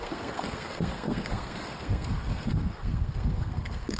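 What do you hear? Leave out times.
River water rushing and splashing along a canoe's hull as it runs down a shallow riffle, with wind rumbling on the microphone.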